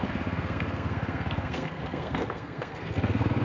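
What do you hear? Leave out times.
Small motorcycle engine running while riding along a street, the engine sound swelling and easing several times with the throttle over a steady rush of road and wind noise.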